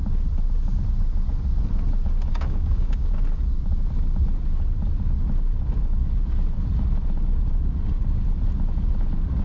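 Steady low rumble of a car being driven, engine and road noise heard from inside the cabin.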